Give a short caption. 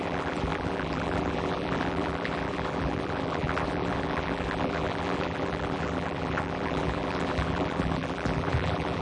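Steady rain against window glass: a continuous hiss with scattered sharper drop ticks, and a low rumble that swells now and then underneath.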